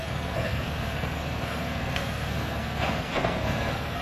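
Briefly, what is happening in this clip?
Cat hydraulic excavator's diesel engine running steadily as it tears into a wood-framed brick house.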